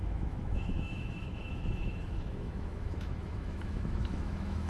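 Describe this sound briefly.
Road traffic.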